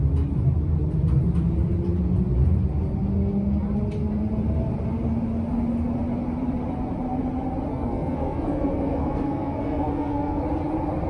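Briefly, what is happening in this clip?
London Underground 1972 Stock train on the Bakerloo line accelerating.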